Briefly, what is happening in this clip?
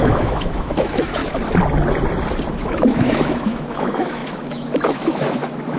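Kayak paddle strokes: a double-bladed paddle dipping and pulling through calm creek water, with water splashing and dripping off the blades.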